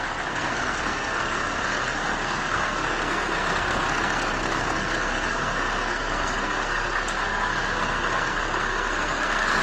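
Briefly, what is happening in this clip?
Crane engine running steadily.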